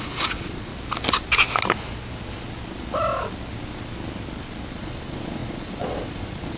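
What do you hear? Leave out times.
Steady low purring from a nursing mother cat and her kittens.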